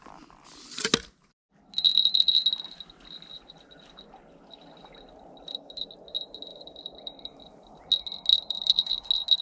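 Small bite bell on a fishing rod jingling in quick shaken runs, strongest about two seconds in and again near the end, with sparser tinkles between. A brief loud rustle of handling about a second in.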